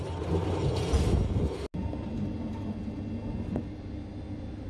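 Centovalli railway train running along the track, heard from inside the carriage as a steady rumble. There is a sudden brief dropout about two seconds in, after which the rumble goes on slightly quieter with a faint steady whine.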